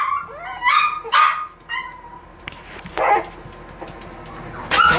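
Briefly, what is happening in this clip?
Five-week-old miniature dachshund puppies whining in high cries that slide up and down.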